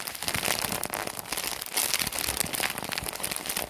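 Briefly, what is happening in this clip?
Thin plastic packaging squeezed and crinkled by hands, a dense, continuous crackle with brief pauses.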